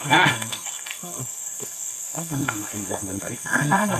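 Steady high-pitched drone of insects.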